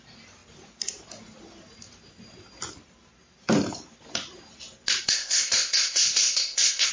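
Yale brass padlock being reassembled by hand: metal clicks and knocks as the shackle, with its new spring, is worked in the lock body. A single knock comes about halfway through, then a quick run of about a dozen sharp clicks, about six a second, near the end.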